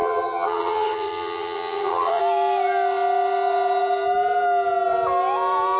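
Mexican gray wolves howling together in chorus: several long, held notes at different pitches overlap, each shifting to a new pitch now and then.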